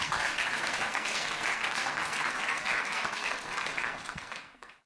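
Audience applauding, a dense patter of many hands clapping, fading out about four and a half seconds in.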